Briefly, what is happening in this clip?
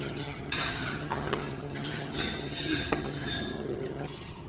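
Café room noise.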